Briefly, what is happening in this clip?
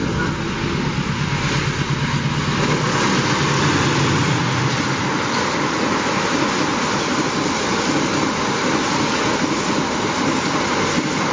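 A diesel-hauled passenger train passing at speed.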